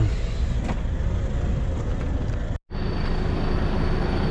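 Heavy truck's diesel engine idling steadily, heard from inside the cab while it warms up. A faint high whine runs along in the second half. The sound breaks off briefly about three seconds in.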